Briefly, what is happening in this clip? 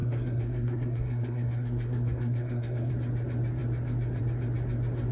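Steady low background hum in a small room, with no distinct strokes or knocks.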